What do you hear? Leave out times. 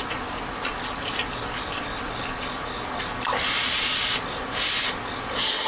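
Instant cup noodles being slurped with chopsticks.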